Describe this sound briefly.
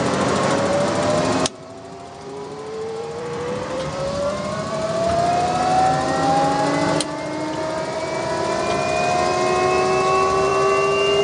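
Bell 429 helicopter's Pratt & Whitney Canada PW207D1 turboshaft engine starting and spooling up: a whine of several tones that rises steadily in pitch and levels off as the engine comes up to speed.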